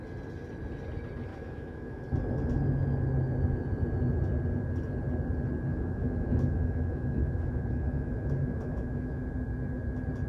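London Underground 1972 Stock train heard from inside the car while running between stations: a steady rumble of wheels and running gear with a constant high whine and scattered light clicks. The rumble gets noticeably louder about two seconds in.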